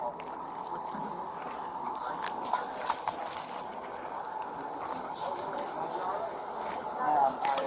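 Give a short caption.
Indistinct voices of people talking in the background over a steady hum.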